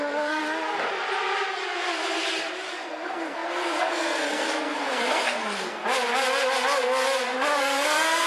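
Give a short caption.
Suzuki-engined Fiat 126 race car's engine revving hard, its pitch climbing and dropping again and again as it accelerates and brakes through the slalom.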